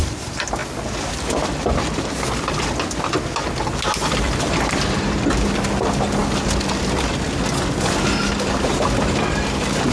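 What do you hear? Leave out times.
A 2020 Kia 4x4 running slowly over a rocky dirt track, heard from inside the cabin.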